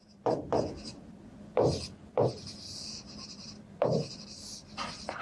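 A stylus taps and drags across the glass of an interactive touchscreen board. There are several sharp taps, about half a second in, near 2 s and at 4 s, and a scratchy stroke between them.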